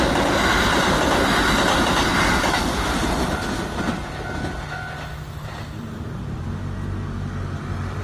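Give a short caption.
Keikyu 1500 series six-car electric train passing close by, with wheels clacking rhythmically over rail joints.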